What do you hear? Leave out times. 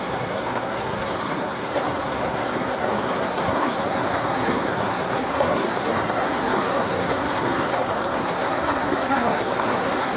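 Steady rain falling, an even, continuous hiss with no change in level.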